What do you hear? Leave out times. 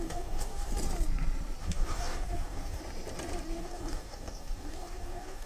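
Traxxas TRX-4M RC crawler's small electric motor and geared drivetrain whining as it climbs rock, the pitch rising and falling with the throttle, with scattered clicks of tyres and parts on the rock.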